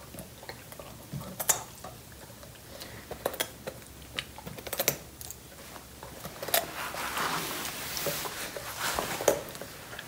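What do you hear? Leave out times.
Great Dane puppy chewing a raw carrot: faint, irregular crunches and wet clicks of teeth on carrot.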